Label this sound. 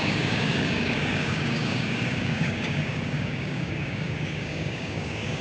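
ambient noise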